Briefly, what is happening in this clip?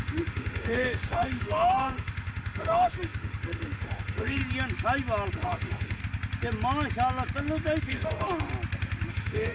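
Men talking over a steady, fast-pulsing engine-like hum that runs throughout.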